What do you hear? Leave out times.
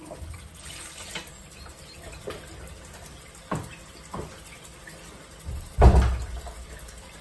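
Kitchen mixer tap running into a stainless-steel sink, the stream splashing onto dishes, left open to draw hot water through; the water is still coming out cold. Several knocks sound over it.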